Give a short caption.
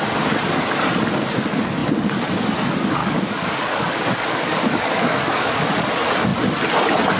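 Sea waves breaking and washing over shoreline rocks in a continuous surging hiss.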